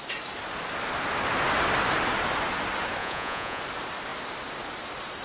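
Sea waves washing on a beach: a steady hiss that swells to a peak about two seconds in and slowly eases off, with a steady high-pitched ringing above it.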